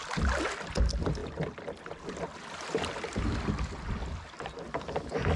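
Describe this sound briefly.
Water splashing and sloshing around a kayak, with scattered clicks and irregular low thumps.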